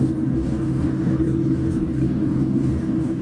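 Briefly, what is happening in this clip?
Cabin noise inside a Boeing 787-9 airliner taxiing: a steady, unchanging drone with a strong low hum.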